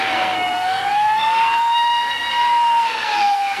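Japanese police patrol car's siren wailing: one long tone that rises slowly in the first second and a half, holds, then falls back a little after about three seconds.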